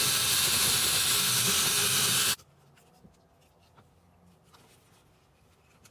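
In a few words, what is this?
drill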